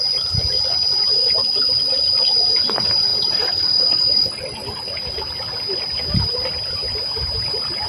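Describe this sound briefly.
Water trickling and splashing from the spouts of a tiered stone garden fountain into its basins, with a steady high-pitched insect drone over it.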